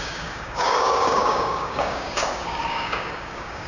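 A powerlifter's loud, forceful breath out about a second in, then heavier breathing that fades, with two small clicks shortly after, as he braces for a heavy rack deadlift.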